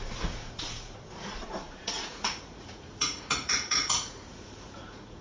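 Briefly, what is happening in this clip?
A spoon clinking and scraping against a cooking pan while scooping a taste of thick, simmering blueberry sauce: scattered clinks.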